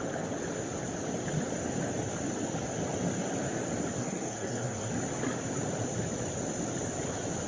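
Sea water washing gently and steadily against a rocky shore, with a constant high hiss over it.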